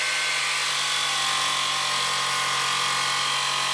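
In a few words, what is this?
jigsaw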